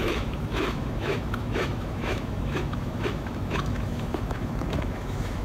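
A person chewing crunchy lentil chips with the mouth closed: faint, even crunches about two a second that grow softer and die away about four or four seconds in.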